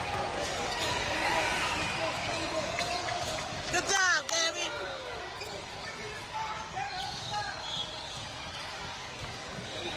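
Basketball game on a hardwood court: a ball dribbling and footfalls, with a loud burst of several sneaker squeaks about four seconds in, over voices of players and onlookers in the gym.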